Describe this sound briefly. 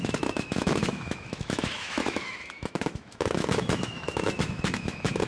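Mascletà fireworks: firecrackers and small shells bang in rapid, unbroken succession.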